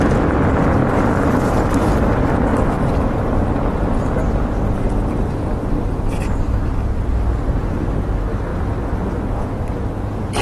Berlin: Vermessungspunkt Friedel- / Pflügerstraße - Klangvermessung Kreuzkölln ::: 31.10.2013 ::: 23:56